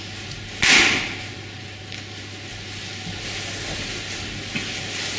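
One sharp, loud bang about half a second in, ringing off briefly. After it comes a faint hiss of room noise that swells a little toward the end.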